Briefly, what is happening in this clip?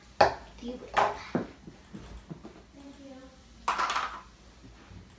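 Children's voices in short, partly distant snatches, with a few sharp knocks and clicks of small objects handled on a table.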